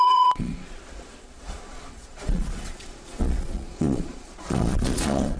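A loud, steady test-tone beep, the kind that goes with TV colour bars, lasting about half a second at the start. After it come a low rumble and scattered thumps and knocks, like a door and people moving about.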